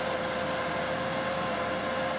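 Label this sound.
tie crane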